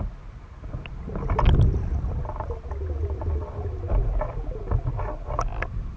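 Muffled underwater sounds of a diver moving with a speargun: scattered clicks and knocks, a low rumble, and a faint wavering tone through the middle.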